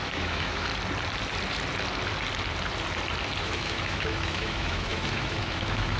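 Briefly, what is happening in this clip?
Chicken and whole tomatoes frying in a deep layer of oil in a karahi: a steady crackling sizzle of bubbling oil.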